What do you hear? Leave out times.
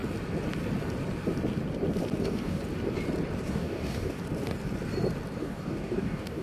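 Wind buffeting the microphone of a camera riding on a moving bicycle: a steady, low rumbling rush.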